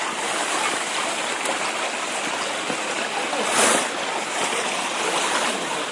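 Steady rushing of a mountain stream, briefly louder about halfway through.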